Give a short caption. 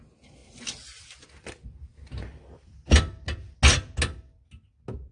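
Scattered knocks, clicks and rustling from hands working a steel grill guard mounting bracket against the vehicle's frame.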